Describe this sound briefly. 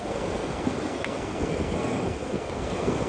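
Steady rushing of a river.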